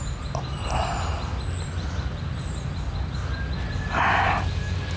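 Outdoor ambience: a steady low rumble with small birds chirping in short, falling high notes, and a short breathy rush a little after four seconds in.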